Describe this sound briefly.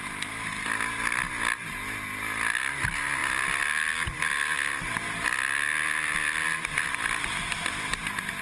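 Can-Am DS450X MX quad's single-cylinder four-stroke engine revving up and down as it is ridden hard, heard on board.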